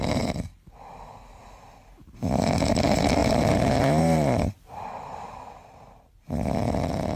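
A sleeping kitten snoring: three long, loud, noisy in-breaths with quieter breaths between them, the middle one the loudest. The snoring cuts off suddenly near the end.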